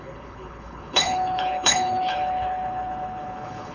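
Doorbell chime ringing: two struck notes about a second in, less than a second apart, their tones ringing on and slowly fading.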